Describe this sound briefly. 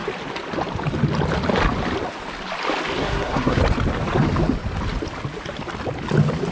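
Seawater sloshing and lapping against shoreline rocks, with wind buffeting the microphone.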